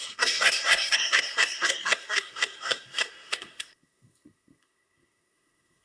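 A rapid, high-pitched giggling laugh lasting about three and a half seconds, which stops suddenly; a few faint clicks follow.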